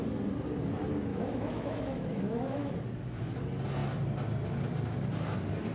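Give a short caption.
Motor vehicle engines running, their pitch rising and falling as they rev, over a steady low rumble.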